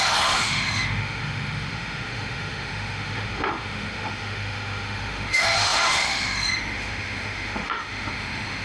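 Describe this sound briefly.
Table saw running with a steady hum.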